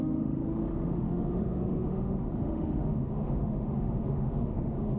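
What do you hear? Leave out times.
Ferrari GTC4Lusso cruising on the open road, heard from inside the cabin: a steady engine drone over road and tyre noise.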